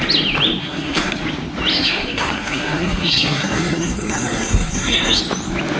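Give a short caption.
Songbirds singing in woodland.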